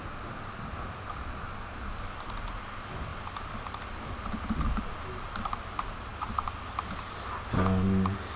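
Computer keyboard keys and mouse buttons clicking in scattered bursts from about one and a half seconds in, over a faint background hum. Near the end there is a short low hum that lasts about half a second.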